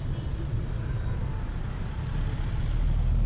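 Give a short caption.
Dense city street traffic, mostly small motorbike and scooter engines.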